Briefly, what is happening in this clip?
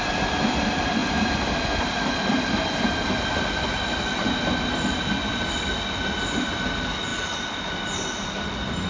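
Electric multiple-unit train running through the station: its traction motors whine in several steady tones that slowly fall in pitch as it slows, over wheel and rail rumble.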